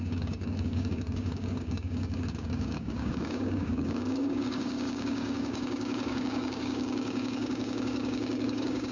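Chrysler 440 big-block V8 with a cross-ram intake and a 760-lift cam, running on an engine stand. It starts at a choppy, uneven idle. About three and a half seconds in, the revs rise smoothly to a higher, steady fast idle and stay there.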